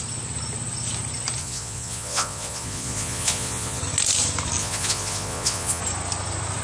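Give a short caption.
Scattered small plastic clicks and rattles of motorcycle wiring-harness connectors and wires being handled, some in quick bunches, over a steady faint high whine.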